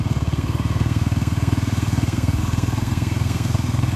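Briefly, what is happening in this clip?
Motorcycle running steadily at riding speed: a constant engine drone and rumble that holds even throughout.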